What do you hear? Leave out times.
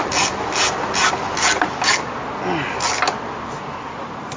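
Hand socket ratchet worked in quick strokes, rasping on each return stroke, running down the engine mounting bolts by hand.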